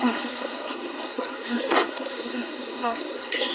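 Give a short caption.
Honey bees buzzing around the hives, a faint steady hum.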